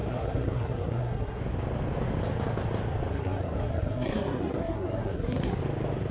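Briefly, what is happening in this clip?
Steady engine and road noise of a moving motor vehicle.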